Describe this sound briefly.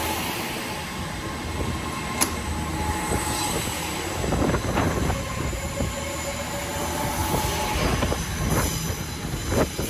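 Passenger trains moving through a station. A TransPennine Express class 802 unit pulls away along the platform.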